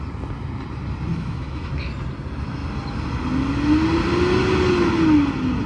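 Garbage truck's diesel engine running as the truck drives along the street, revving up and easing back down about three and a half seconds in, with a rushing sound rising and falling with it.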